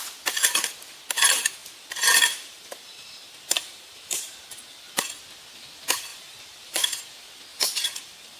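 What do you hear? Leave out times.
A small hammer and metal digging tool chipping into dry earth.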